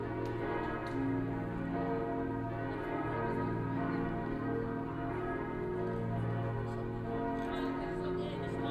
dortmund, reinoldi church, outdoor place, evening bells - dortmund, reinoldi church, outdoor place, evening bells
on the windy place in front of the reinoldi church - the evening bells
soundmap nrw - social ambiences and topographic field recordings
reinoldi kirche, ostenhellweg, May 2010